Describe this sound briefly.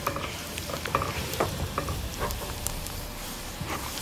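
Butter sizzling in a small pan with chopped garlic and dried red chilli flakes frying in it: a steady hiss with many scattered crackles and pops.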